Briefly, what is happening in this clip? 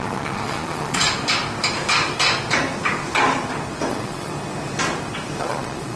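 Steel M10 carriage bolts, flange nuts and a winch plate bracket clinking and knocking against a steel bumper as they are fitted by hand.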